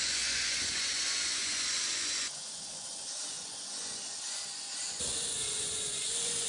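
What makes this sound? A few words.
grinder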